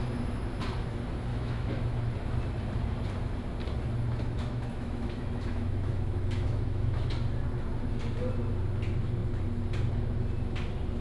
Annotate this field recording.
From the station platform, To the station hall, Go outside the station, Footsteps